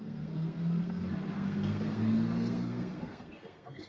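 Industrial sewing machine running as it stitches a seat cover: a steady motor hum that speeds up a little, then winds down and stops near the end.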